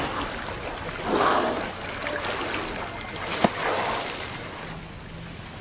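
Killer whales blowing as they surface: several short, noisy breaths with water washing around them, and a sharp click about three seconds in. Near the end this gives way to the low steady hum of a motor boat's engine.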